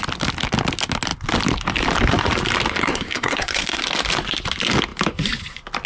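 Crinkling and rustling of a plastic bag and corrugated plastic wire loom being pulled out and handled, an irregular run of crackles that thins out near the end.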